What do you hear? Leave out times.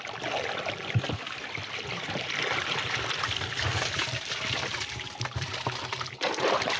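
River water splashing and sloshing as a rubber bucket fish trap is hauled up on its line beside a wooden canoe.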